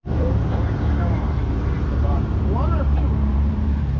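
Outboard motors of a sport-fishing boat running steadily under way, a constant low drone mixed with the rush of the wake and wind.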